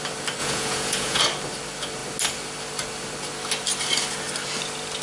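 A few faint, sharp clicks of hard plastic as fingers handle small parts on a grey plastic model-kit sprue. The clearest click comes about a second in, with smaller ticks later, over a quiet room.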